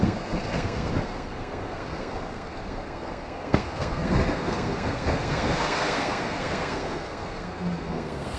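Fast-flowing muddy floodwater of the Chenab river rushing and lapping against an eroding earth bank, with wind on the microphone. About halfway through, a chunk of the bank breaks off and splashes into the current.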